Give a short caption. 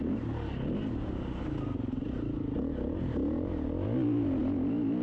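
Enduro motorcycle engine heard from on board while riding, its pitch repeatedly rising and falling as the throttle is opened and closed.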